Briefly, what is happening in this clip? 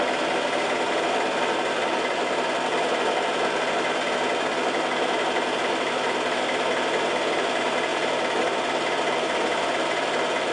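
Film projector running steadily: an even mechanical whir carrying several steady tones.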